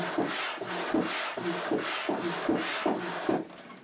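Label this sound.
air pump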